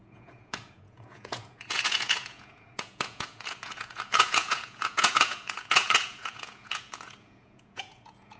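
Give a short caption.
Hands handling plastic candy packaging in irregular bursts of crinkling and clicking.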